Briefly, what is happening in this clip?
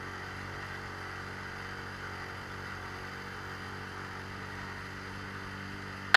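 Motorcycle engine running steadily at cruising speed while riding, its pitch shifting slightly now and then.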